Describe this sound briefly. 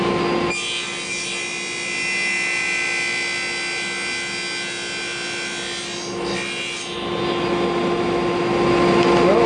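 Table saw starting up.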